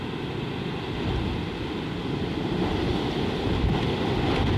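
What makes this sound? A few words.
wind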